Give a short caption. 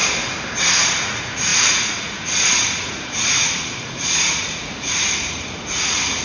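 Regular waves in a laboratory wave flume.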